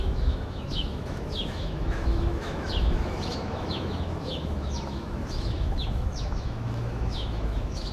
Mea Shearim, Jerusalem, Israel - Rekach alley, mea shearim
soundwalk through the alley - contains a snippet of conversation in yiddish and children playing at a pretend wedding.